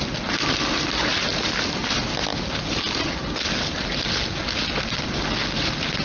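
Footsteps through undergrowth and leaf litter: irregular crunching and crackling, with one sharper snap about three seconds in.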